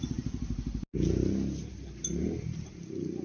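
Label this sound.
motorcycle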